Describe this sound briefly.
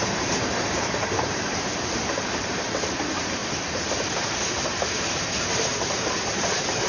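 Freight cars of a long train, mostly tank cars and covered hoppers, rolling past close by: a steady rumble and rattle of steel wheels on rail with a constant high wheel hiss.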